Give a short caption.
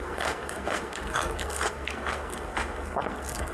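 Close-miked eating sounds: chewing with scattered soft crunches and clicks, while fingers mix rice with beetroot paste on a steel plate.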